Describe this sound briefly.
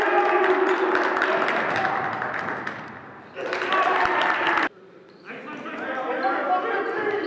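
Live basketball game sound echoing in a gym: a basketball dribbling on the court, with players' and spectators' voices throughout.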